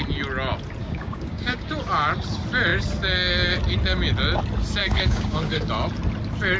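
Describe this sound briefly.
A person's voice talking over the steady low rumble of a tour boat under way on the river, with wind on the microphone.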